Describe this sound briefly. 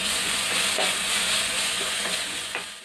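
Chicken pieces sizzling as they fry in a non-stick pan while being stirred with a wooden spatula, with a few light taps of the spatula on the pan.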